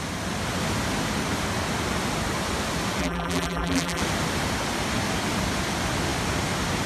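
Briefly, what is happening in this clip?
Muddy floodwater rushing through a swollen river channel and over the ground: a steady, loud rush of water.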